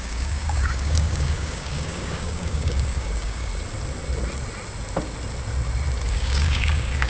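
Steady low wind rumble on the microphone, with faint clicks and, near the end, a patch of light crackling as a marinated basa fillet is laid into a hot frying pan.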